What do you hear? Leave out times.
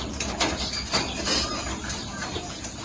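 Domestic pigeons cooing and pecking at grain on a wire floor, with many small pecking clicks and some wing flaps.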